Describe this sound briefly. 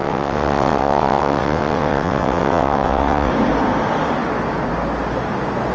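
Steady street traffic noise, swelling a few times, with indistinct voices mixed in.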